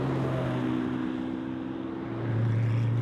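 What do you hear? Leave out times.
Several sports cars and supercars driving past one after another, their engines accelerating hard with the pitch climbing and dropping back at each gear change.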